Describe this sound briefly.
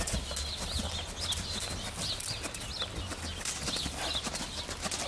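Hoofbeats of a tall black mare moving around a sand round pen under a rider, a run of soft, repeated footfalls.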